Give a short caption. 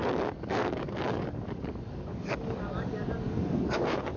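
Heavy wind buffeting on the microphone of a vehicle moving along a road, rising and falling in irregular gusts, with a vehicle's running noise underneath.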